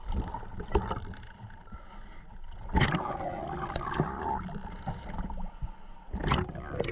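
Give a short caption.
Scuba regulator breathing underwater.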